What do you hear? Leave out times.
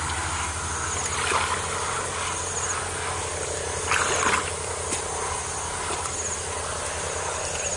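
Outdoor field ambience: a steady low rumble.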